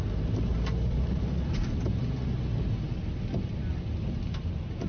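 Car driving on a wet road in heavy rain: a steady low rumble of road and engine, with a few scattered light ticks.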